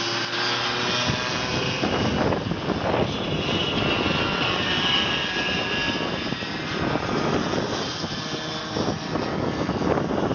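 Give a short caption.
Several cadet go-karts' small two-stroke engines buzzing as they race past, their pitch rising and falling with the throttle through the corners.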